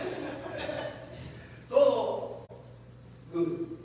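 Voices speaking over a steady low hum, with a short loud vocal burst, the loudest moment, about two seconds in.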